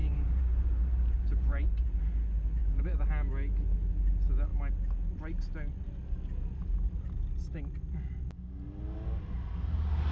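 Steady low rumble of an MGB's engine and road noise heard from inside the car as it drives slowly, a little quieter from about halfway through. A voice speaks in short snatches over it.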